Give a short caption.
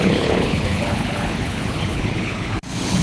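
Motor scooter engines running one after another as the bikes wade through a flooded street, with water sloshing and splashing around their wheels.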